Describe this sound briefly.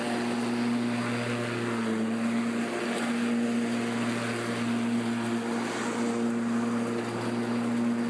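Electric-converted Craftsman lawn tractor with a Motenergy ME1004 motor, driving and mowing with its blades engaged, under a heavy cutting load of about 90 amps. It makes a loud, steady hum of unchanging pitch over a rushing noise from the cutting deck.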